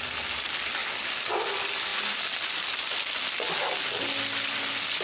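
Sliced cabbage, pork and vegetables sizzling in an oiled electric skillet, stirred with a wooden spatula; the steady hiss grows a little louder about a second in, with a few brief spatula strokes.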